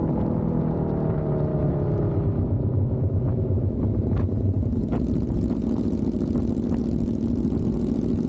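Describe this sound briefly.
Aprilia RSV4 1100 Factory's V4 engine running through a Racefit exhaust while riding.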